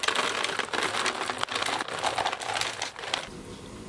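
Dry dog kibble pouring from a plastic bag into a clear plastic jar: a dense rattle of pellets striking the jar mixed with the bag's crinkling, cutting off suddenly near the end.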